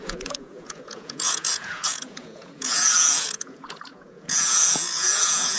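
Fishing reel working as a hooked trout is brought in: a short stretch of reel noise about two and a half seconds in, then a longer one of about two seconds, with a few scattered clicks before.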